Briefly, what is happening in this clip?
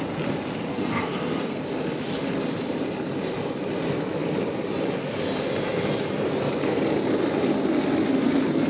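UK telephone ringback tone.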